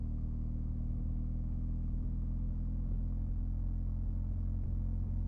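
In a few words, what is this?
motorcycle engine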